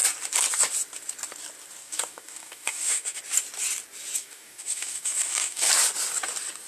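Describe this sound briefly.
Hands handling a coil-bound paper journal: the plastic sleeve of a bead-filled shaker pocket crinkling and paper pages being turned, in irregular short rustles with brief pauses.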